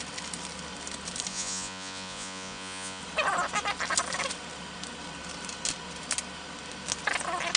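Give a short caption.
Plastic anti-static parts bags rustling in three short bursts as small components are handled, with a few light clicks of tweezers and parts on the bench.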